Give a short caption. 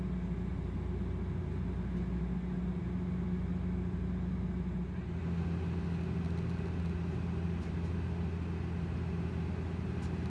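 Steady cabin drone of a Bombardier Q400's Pratt & Whitney PW150A turboprops and six-blade propellers, a deep even hum.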